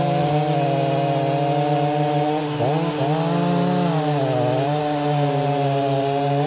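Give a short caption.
Two Stihl two-stroke chainsaws, a 45 cc MS 251 and a 64 cc MS 390, cutting through hardwood logs at once. They idle briefly.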